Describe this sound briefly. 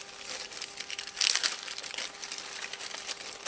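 Clear plastic film crinkling as it is peeled off a new pump gasket by hand. Irregular rustles.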